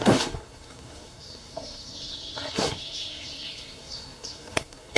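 A small bird chirping in a run of short, high, falling notes, over quiet woodland background. There are a few short rustles and knocks: a louder one just after the start and a sharp click near the end.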